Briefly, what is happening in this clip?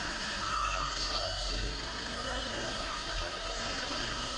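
Rental go-kart's small engine heard from on board, its pitch rising as it accelerates and falling back as it slows, over and over through the laps, with a steady low rumble underneath.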